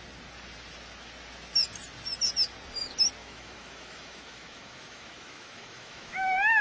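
Steady outdoor hiss with a quick run of short, high chirps about one and a half seconds in, then one short pitched call that rises and falls near the end.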